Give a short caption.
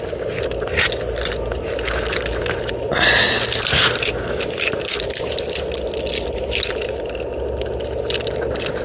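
Wild cherry bark being prised and peeled off a branch: scattered small cracks, scrapes and clicks.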